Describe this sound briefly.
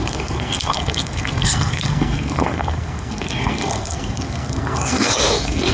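Chewing and mouth sounds of two people eating wheat dhido, curry, greens and fried chicken, with many small sharp clicks and a few louder smacks.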